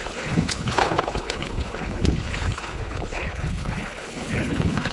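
Mountain bike rolling down a dirt trail: tyres running over dirt and roots, with the bike rattling and knocking irregularly over bumps above a steady low rumble.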